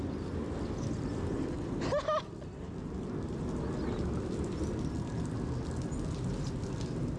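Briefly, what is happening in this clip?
Steady low rumble of wind buffeting a body-worn camera's microphone.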